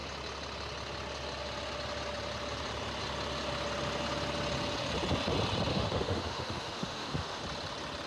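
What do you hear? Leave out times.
Engine of a 2005 GMC C7500 box truck idling steadily.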